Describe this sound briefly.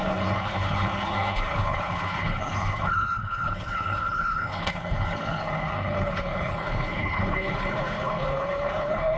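Race car engine heard from inside the cockpit, pulling hard through the gears: its pitch climbs and drops back at each quick upshift.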